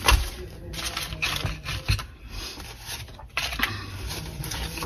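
Paper banknotes rustling and flicking as a stack of bills is handled and sorted by hand, in a few short separate bursts with soft taps.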